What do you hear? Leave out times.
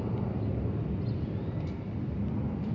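Jet airliner climbing out overhead after takeoff: a steady low jet-engine rumble that slowly fades as the aircraft moves away.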